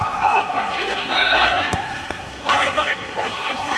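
Players shouting and calling out to each other across a football pitch during play: a string of short, high, arched calls with no clear words.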